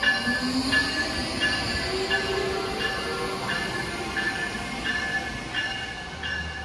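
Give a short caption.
Amtrak ACS-64 electric locomotive pulling out of a station.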